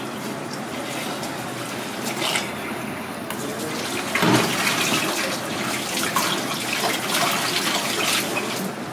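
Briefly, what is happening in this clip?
Kitchen tap water running and splashing into a small aluminium saucepan in a stainless-steel sink as pieces of fish are rinsed.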